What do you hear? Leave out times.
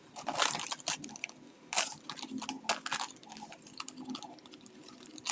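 Scrap gift-wrapping paper crinkling as it is handled and folded by hand: faint, irregular crackles scattered throughout.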